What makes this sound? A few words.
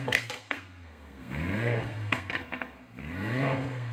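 car exhaust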